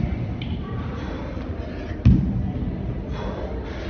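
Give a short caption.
Hex dumbbell hitting the gym floor at the bottom of each one-arm dumbbell snatch.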